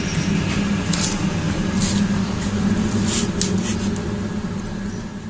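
A cat eating wet food from a plastic bowl: faint wet chewing and licking clicks over a low steady hum, fading out near the end.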